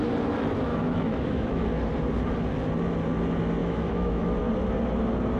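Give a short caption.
A field of Super Sportsman winged sprint cars' V8 engines running hard around the dirt oval, several engines at once with pitch rising and falling as they go through the turns.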